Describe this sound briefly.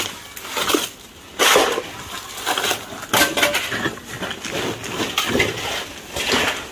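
Shovels scraping and scooping through wet concrete mix and dumping it into a wheelbarrow.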